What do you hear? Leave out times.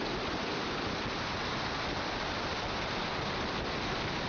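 Steady rushing wind on the roof-mounted camera of a truck driving at highway speed in the rain, blended with hiss from its tyres on the wet road.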